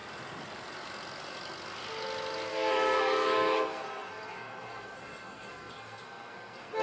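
Amtrak P42DC locomotive's multi-tone air horn warning for the grade crossing: one long blast that swells up about one and a half seconds in and cuts off, then a short blast near the end.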